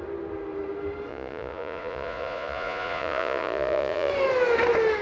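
Formula 1 car's 2.4-litre V8 engine screaming at high revs, its note falling steadily and getting louder as the car slows for Turn 1, with sharp cracks near the end as it changes down.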